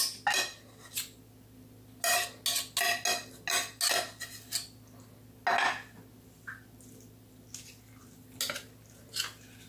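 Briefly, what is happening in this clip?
A metal spoon scraping and clinking against an open tin tuna can and a ceramic mixing bowl as the tuna is spooned out, in quick runs of strokes with short pauses between.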